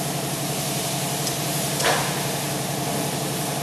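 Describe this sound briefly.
FG-2B-102 two-head auger powder filling machine and its conveyor running with a steady hum. Over it come a few short rushing sounds and several sharp clicks.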